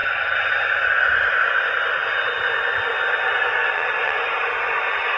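Dapol Class 68 model diesel locomotive's DCC sound decoder playing the diesel engine sound through its small onboard speaker as the model runs along the track: a steady, thin, hissy engine sound with almost no bass.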